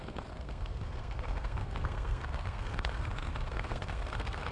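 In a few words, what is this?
wind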